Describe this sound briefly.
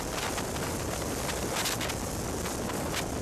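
Wind buffeting the microphone from a moving car, over a steady rumble of road and engine noise; the wind comes in irregular gusts.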